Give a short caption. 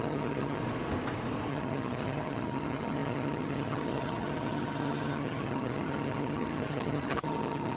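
John Deere 5075E utility tractor's diesel engine running steadily under load as its front loader bucket pushes through compacted, rocky soil. A few faint tones come and go, with occasional light knocks.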